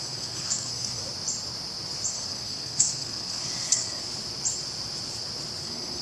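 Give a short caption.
Steady high-pitched insect chorus.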